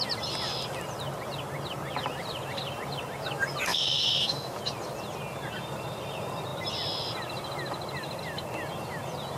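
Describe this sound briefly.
Spring birdsong: birds chirping and trilling throughout.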